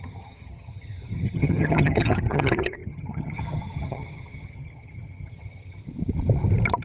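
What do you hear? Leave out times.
Scuba diver's regulator breathing heard underwater.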